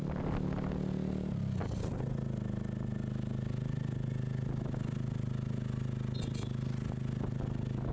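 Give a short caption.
Small engine of a canopied motorcycle taxi running under way.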